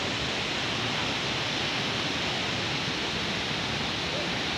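Waterfall and the white-water rapids below it rushing: a steady, even wash of water noise.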